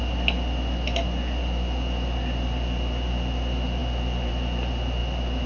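Steady electrical hum with a thin, high steady whine: background noise of a computer recording setup's microphone, with two faint clicks about half a second in.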